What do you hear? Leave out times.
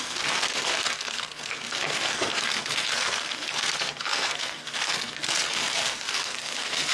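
Sheet of paper crinkling and crumpling while split wood kindling is handled on it.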